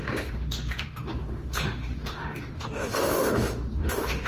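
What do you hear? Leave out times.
Eating noodle soup: slurping and chewing with scattered small clicks.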